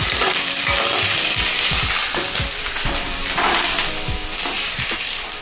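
Oil sizzling in a blackened kadai while a metal spatula scrapes and knocks against it again and again, lifting out fried dried shrimp.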